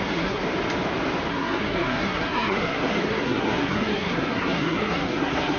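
Jet airliner engines running, a steady, even rumble with no breaks.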